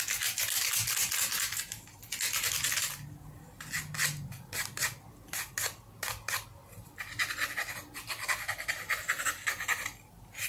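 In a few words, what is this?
scratching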